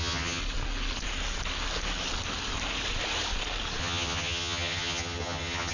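Wind rumbling on the microphone over the wet hiss and slosh of a Jeep Compass's street tyres rolling through mud and slush, with scattered faint ticks.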